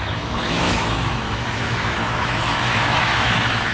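Small engine of an auto-rickshaw droning steadily as it comes up close from behind, growing louder toward the end, over general street noise.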